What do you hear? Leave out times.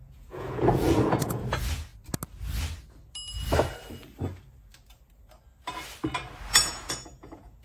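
Cast Nordic gold plaque and other metal castings being set down, slid and moved about on a wooden workbench.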